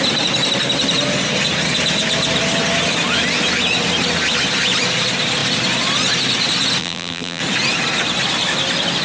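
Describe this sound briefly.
A huge flock of blackbirds calling all at once: a dense mass of overlapping chirps, rising whistles and rapid rattling clicks.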